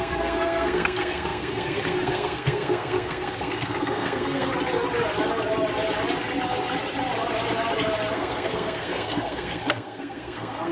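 Water running and splashing steadily, dropping a little in level about nine and a half seconds in.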